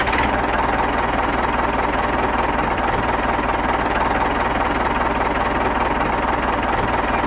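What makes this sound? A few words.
tractor engine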